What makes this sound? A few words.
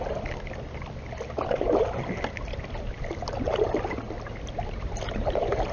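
kayak paddle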